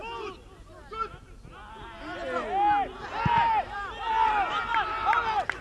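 Football players shouting short calls to each other during play, growing louder and more frequent from about one and a half seconds in, with a single sharp thump such as a ball kick near the middle.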